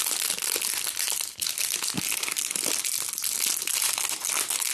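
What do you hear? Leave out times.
Clear cellophane wrap being torn open and peeled off a stack of trading cards.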